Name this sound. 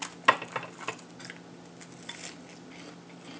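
plate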